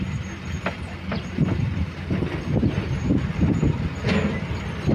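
Diesel engines of a dump truck and a Komatsu excavator running, a steady low rumble with irregular knocks and rattles as the dump truck moves off over rough ground. A sharper knock comes about four seconds in.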